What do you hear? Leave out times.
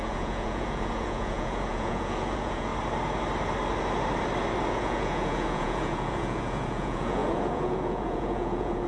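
Semi-truck's diesel engine running, heard from inside the cab as the truck pulls away from a stop and creeps forward at walking pace.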